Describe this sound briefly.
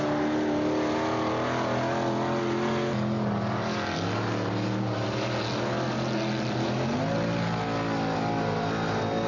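Engines of several modified combine harvesters racing together, running and revving as a steady overlapping engine noise.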